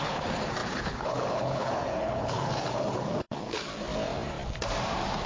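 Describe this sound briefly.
Skateboard wheels rolling on concrete, a steady gritty rumble, broken by a few sharp clacks of the board hitting the ground.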